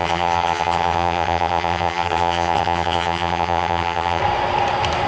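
Athearn HO-scale model tank cars rolling past on the layout track, their small metal wheels clicking irregularly over rail joints over a steady hum.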